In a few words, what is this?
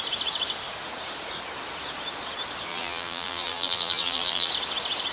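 songbird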